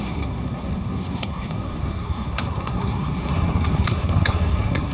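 A metal spoon and tongs clicking and scraping against a dimpled metal frying pan as round pastry balls are turned, over light sizzling. A steady low rumble runs underneath.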